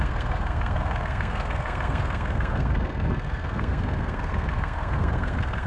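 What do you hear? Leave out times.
Tractor engine running steadily at a low rumble while the tractor drives across rough hillside.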